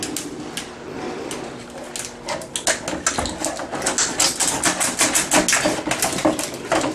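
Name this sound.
packaging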